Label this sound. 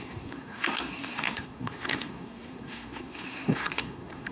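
trading cards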